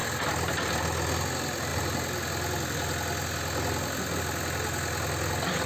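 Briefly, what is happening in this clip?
JCB 3DX backhoe loader's diesel engine running steadily as the backhoe digs, with scattered sharp knocks from the bucket and clay-brick rubble.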